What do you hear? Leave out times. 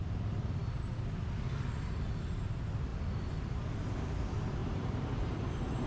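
Steady road traffic noise from cars and motorbikes passing on a busy multi-lane city road, with a constant low rumble.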